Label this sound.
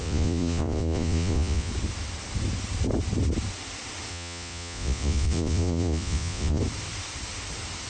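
wind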